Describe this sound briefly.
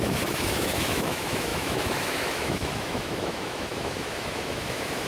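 Typhoon wind and rain.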